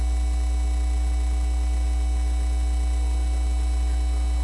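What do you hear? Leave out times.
Steady, loud, low electrical mains hum in an audio feed, with fainter steady higher tones above it. It is unchanging throughout, and nothing else is heard.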